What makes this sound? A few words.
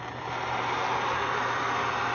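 gas torch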